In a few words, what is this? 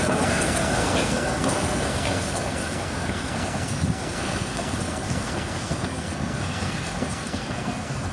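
steam locomotive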